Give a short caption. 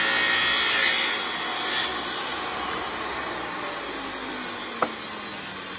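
Wet tile saw's diamond blade cutting a miter through Schluter metal tile trim.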